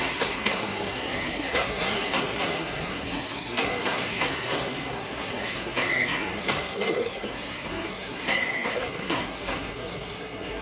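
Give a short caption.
R142-family New York City Subway train running through the station, its wheels squealing in several high intermittent tones over a dense clatter of wheels clicking over the rail joints.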